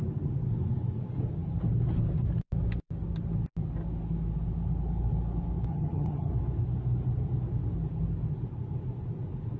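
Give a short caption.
Steady low rumble of a car being driven, engine and road noise heard from inside the cabin.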